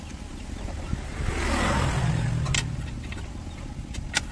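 A vehicle passing by, its noise swelling to a peak and fading over about two seconds above a steady low rumble, followed by a few sharp clicks.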